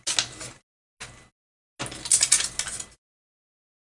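Paper and plastic craft materials being handled on a tabletop, rustling and crinkling in three short bursts: one at the start, a brief one about a second in, and the loudest and longest from about two to three seconds in.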